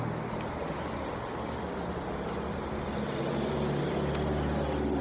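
City street traffic: a steady low engine hum from vehicles on the road, growing louder in the second half.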